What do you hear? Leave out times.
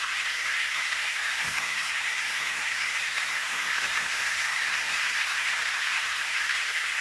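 Whole fish frying in hot oil in a pan, a loud steady sizzle just after the fish has been turned over.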